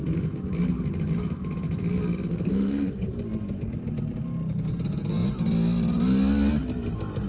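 1983 Simson S51's two-stroke engine running, revved up twice, once about a third of the way in and again near the end. Its exhaust leaks where the header pipe meets the middle silencer, which the owner says is damaged.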